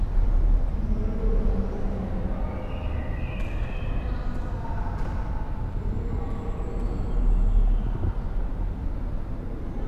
people speaking, birds, steps, door slap, reverb.
Perugia, Italy, 23 May 2014